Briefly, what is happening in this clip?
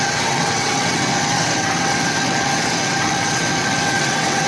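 Steel tube mill running as steel strip feeds through its forming rolls: a steady mechanical drone with a low hum and several steady whining tones over it.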